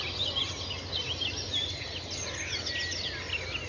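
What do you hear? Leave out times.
A chorus of many small birds chirping and singing, a dense, continuous flurry of short high calls, over a steady low hum.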